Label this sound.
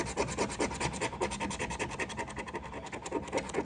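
scratch-off ticket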